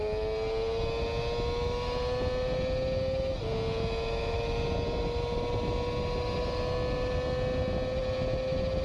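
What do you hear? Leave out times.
Honda CBR250RR racing motorcycle's high-revving 250 cc inline-four engine, heard onboard at speed with wind rush. The engine note climbs under acceleration and falls away when slowing for corners, several times over.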